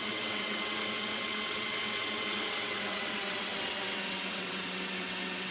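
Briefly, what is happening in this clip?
Scale 600-size Hughes MD500 RC helicopter hovering low and settling in to land.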